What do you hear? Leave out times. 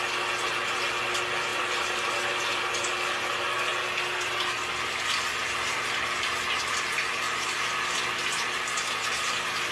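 Overhead rain shower running steadily, water spraying and splattering with small scattered drips, over a faint steady hum.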